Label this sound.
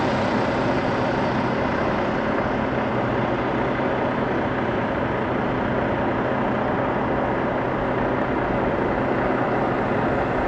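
vehicle noise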